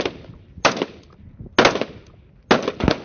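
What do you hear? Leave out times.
Several AR-pattern 5.56 mm service rifles firing rapidly together on a firing line, the shots overlapping into a dense volley.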